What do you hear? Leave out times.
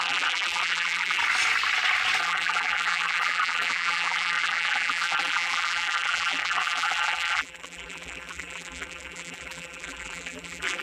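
Chicken pieces deep-frying in a large aluminium wok of hot oil.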